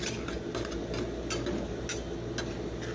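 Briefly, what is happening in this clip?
Steady hum of the ice cream roll machine's refrigerated cold plate running.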